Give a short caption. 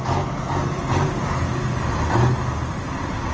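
Heavy diesel engines of a KamAZ and a Ural army truck running hard under load as the two trucks pull against each other on a tow strap, the engine note rising and falling several times.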